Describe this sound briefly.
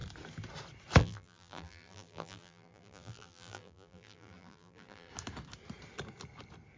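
Irregular clicks, knocks and rustling as a 4-inch pleated media filter and its gasketed access door are handled and fitted back into an air handler's filter cabinet.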